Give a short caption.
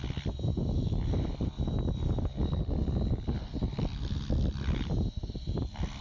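Align T-Rex 700E electric radio-controlled helicopter in flight: its rotor blades chop and swish over a steady high whine from the motor and drive, and the sound swells and fades several times as the helicopter moves closer and farther away.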